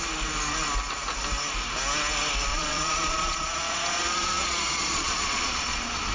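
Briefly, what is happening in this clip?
Single-cylinder two-stroke engine of a 125cc Junior Max racing kart under race load, heard from on board. Its note climbs along the straights and drops each time the throttle comes off for a corner.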